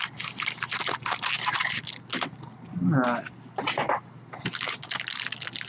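Clear plastic shrink wrap and a card-pack wrapper crinkling and crackling as they are pulled and torn open by hand, in quick irregular bursts.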